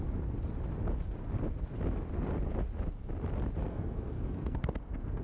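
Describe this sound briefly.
Wind rushing over a helmet-mounted action camera's microphone on a fast mountain-bike descent, with the tyres rolling on dirt singletrack and frequent short knocks and rattles from the bike over bumps.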